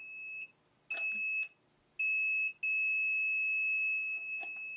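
Digitus DN-170024-NZ UPS alarm buzzer sounding a high steady tone: short beeps about a second apart, then one unbroken tone from about three seconds in, with a couple of faint clicks. It is the low-battery alarm, the battery reading 3%, from batteries the owner reckons have probably failed.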